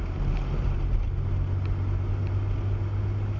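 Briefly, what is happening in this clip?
A car being driven: a steady engine drone with road and tyre rumble.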